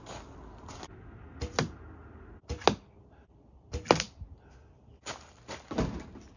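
Arrows shot from a Super Grizzly bow striking a straw-bale target, three sharp knocks about a second apart, each just after a lighter click of the release. Near the end come a few looser knocks.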